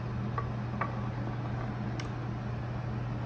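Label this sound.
rolling ball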